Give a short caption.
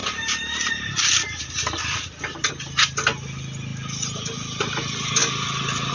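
Light clicks and knocks as a small plastic access point is handled.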